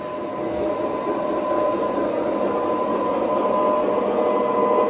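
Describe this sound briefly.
Three-rail O gauge model train running on the layout, a steady rolling rush of wheels on track.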